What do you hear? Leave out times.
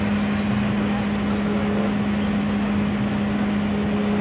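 Fire engine running steadily while its pump feeds the aerial ladder's water stream: a constant low drone over a dense, even rushing noise.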